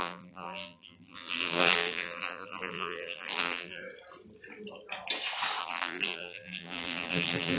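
Chicken curry gravy sizzling and sloshing in an aluminium kadai as it is stirred with a metal spatula, swelling in a surge with each stroke every second or two.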